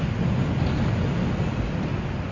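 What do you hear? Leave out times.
NYC Subway R142 train running at speed, heard from inside the car: a steady low rumble of wheels on rails with some car rattle, swelling louder a couple of times.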